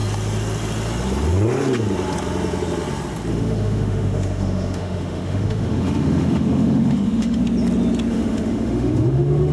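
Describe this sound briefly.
Jaguar XKR-S supercharged V8 accelerating and revving, its note rising and falling again and again and growing louder as the car approaches.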